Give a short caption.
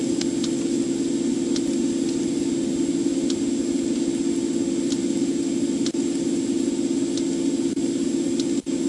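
Steady hum inside a stationary patrol car with its engine running, heard through the in-car microphone.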